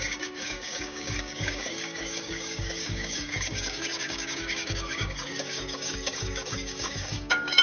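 Wire whisk beating a runny mix of honey and beer in a glass bowl, its tines clicking and scraping against the glass in a quick, steady rhythm. It stops near the end.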